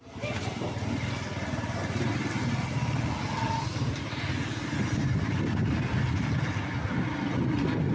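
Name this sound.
rain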